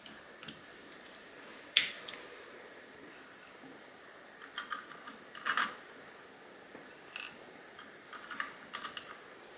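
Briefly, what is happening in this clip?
Irregular small metallic clicks and taps as a hex key works the cap screws of rifle scope rings and small screws are handled, with a few louder clicks among them.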